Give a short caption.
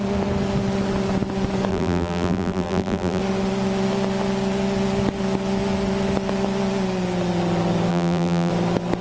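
DJI Phantom 2 quadcopter's motors and propellers, heard from the camera on board, running with a steady hum in flight. The pitch shifts slightly a few times as the motor speeds change.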